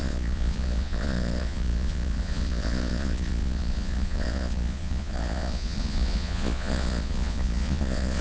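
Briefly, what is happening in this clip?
A domestic cat purring steadily and evenly while being stroked.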